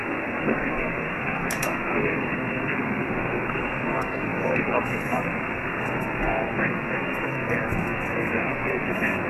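Steady static hiss from a FlexRadio HF receiver tuned to 40-metre single-sideband, with a weak station's voice faintly audible through the noise.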